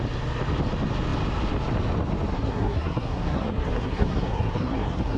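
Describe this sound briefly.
Wind rushing over the microphone of a camera on a moving motorcycle, a dense steady rumble heaviest in the low end.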